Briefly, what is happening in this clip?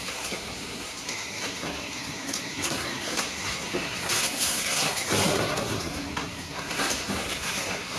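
Heavy machinery of a refrigerator recycling line running, with a shredder crunching fridge panels: a loud, steady clatter and rattle full of knocks.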